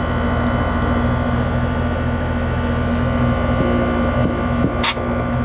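R-454B air conditioner condensing unit running with a steady hum from the compressor and condenser fan. A single sharp click comes about four and a half seconds in.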